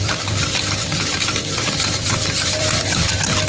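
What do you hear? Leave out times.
Wire whisk beating a runny egg, oil, sugar and milk mixture in a glass bowl: rapid, continuous clinking and scraping of the wires against the bowl.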